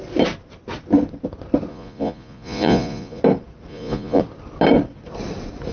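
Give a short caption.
Wrenches clinking on the rear axle sleeve nut of a Harley-Davidson Shovelhead as it is tightened. The sound is a string of irregular metal clinks and taps, a few with a short ring.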